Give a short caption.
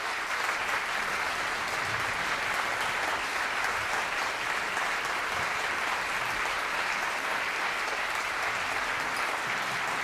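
Concert audience applauding an orchestra.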